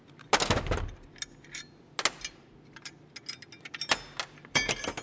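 Cordless drill/driver with a socket spinning out small 10 mm bolts from a throttle-pedal bracket in two short runs, the first ending just after the start and the second about half a second in. Scattered light clicks follow, then a quick clatter of metal near the end as the bolts and bracket are handled.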